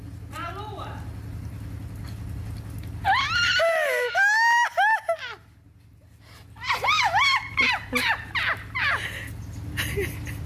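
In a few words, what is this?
human voice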